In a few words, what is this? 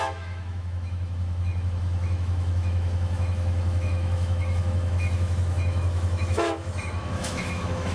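train horn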